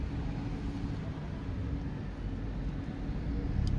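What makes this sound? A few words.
traffic noise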